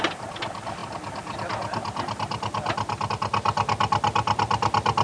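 Boat engine running with a fast, even pulsing beat that grows steadily louder, with a few sharp knocks near the start.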